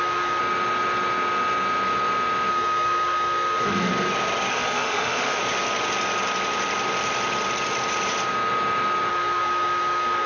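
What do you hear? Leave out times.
Milling machine spindle running steadily with a constant whine as a twist drill feeds down into a metal block.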